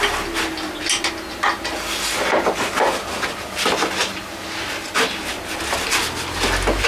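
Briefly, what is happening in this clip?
Hand work on scooter engine parts: irregular clicks, knocks and scraping of tools and metal parts being handled, with no engine running.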